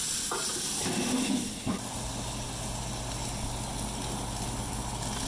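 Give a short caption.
Marinade-wet steak sizzling on a hot grill grate.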